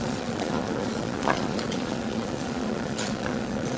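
A pen writing on paper: faint scratches and light taps, one a little louder about one and a half seconds in, over a steady low room hum.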